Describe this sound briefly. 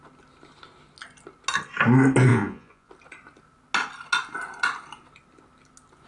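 Close-up chewing and wet mouth sounds of a man eating stewed potatoes, with a spoon clicking and scraping on a china plate.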